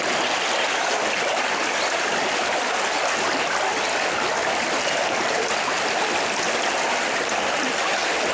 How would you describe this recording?
*Recording technique: inverted ORTF. vociferous tones and textures, Recording and monitoring gear: Zoom F4 Field Recorder, RODE M5 MP, Beyerdynamic DT 770 PRO/ DT 1990 PRO.